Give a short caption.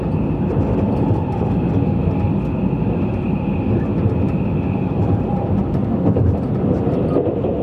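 Tobu 100 series Spacia limited express train running at speed, heard from inside the passenger car: a steady rumble of wheels on the rails with a faint steady whine.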